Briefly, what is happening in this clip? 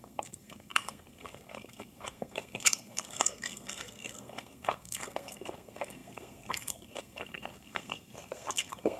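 A person chewing and biting food close to the microphone.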